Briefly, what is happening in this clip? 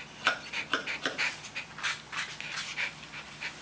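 Small dog panting rapidly, quick short breaths coming in spells that pause and start again, over a low steady hum.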